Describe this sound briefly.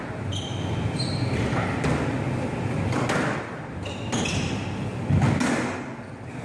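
Squash rally.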